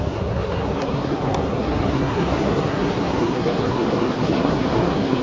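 Sea surf washing steadily onto the shore, a continuous even rush that swells slightly, with a few faint light ticks over it.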